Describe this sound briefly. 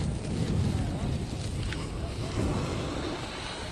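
Wind buffeting the microphone of a skier going fast downhill: a steady low rumbling rush of wind noise.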